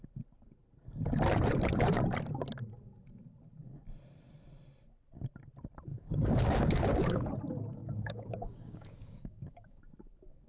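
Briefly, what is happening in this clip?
Scuba diver breathing through a regulator, heard underwater.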